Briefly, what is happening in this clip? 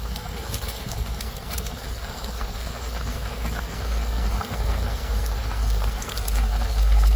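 Broth boiling hard in a steel wok over an open wood fire.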